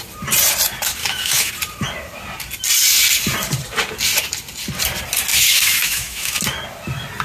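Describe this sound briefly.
Parchment paper squares rustling and crinkling in short irregular bursts as they are handled and laid on a perforated metal pan, with light taps and clicks between them.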